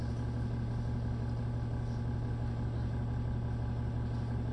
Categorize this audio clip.
Sound effects > Vehicles